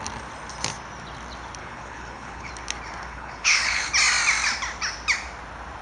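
A crow cawing: a quick run of about four harsh caws about three and a half seconds in.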